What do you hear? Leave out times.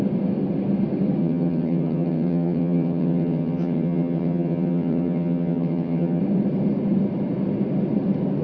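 Steady cabin noise of a jet airliner taxiing onto the runway, its engines at low thrust: an even drone with a low hum that neither rises nor falls.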